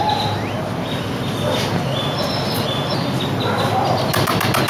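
Kennel ambience with a few faint, short animal calls in the background. Near the end comes a quick run of five sharp clicks or taps, about eight a second.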